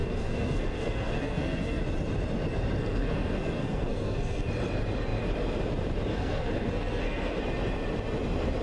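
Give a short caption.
Container flatcars of a freight train rolling past close by: a steady rumble of steel wheels on the rails.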